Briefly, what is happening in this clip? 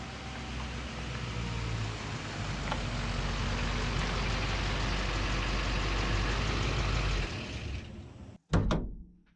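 A 2008 Chevrolet Duramax pickup's 6.6-litre V8 turbodiesel running, with its tyres on gravel.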